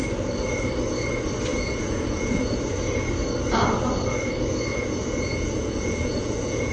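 Steady low rumbling background noise, with a faint high tone pulsing about three times a second and a brief soft rustle about four seconds in.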